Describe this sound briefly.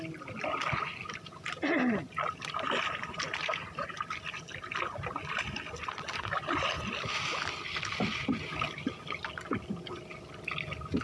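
Water gurgling and splashing around a small boat, with irregular small knocks and drips.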